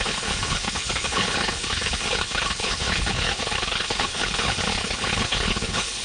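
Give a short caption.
Oxy-fuel cutting torch (gas axe) hissing steadily as it cuts through the steel plate of an excavator boom.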